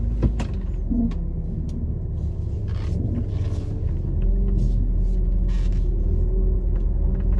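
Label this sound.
car engine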